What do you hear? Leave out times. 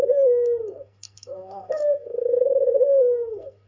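An albino white ringneck (Barbary) dove, the Indonesian 'puter', cooing in a steady series.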